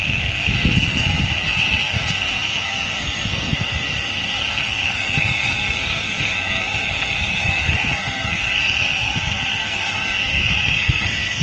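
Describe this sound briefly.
LUST servo motor, with a multi-groove pulley on its shaft, running on test after repair: a steady high whine over a hum with several steady tones.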